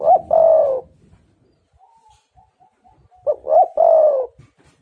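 Spotted dove cooing: two phrases about three seconds apart, each of two quick short notes followed by a long, slightly falling coo. Faint short notes come between the phrases.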